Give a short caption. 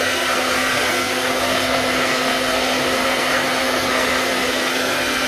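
Handheld hair dryer running steadily: a constant rush of blown air with a steady hum underneath.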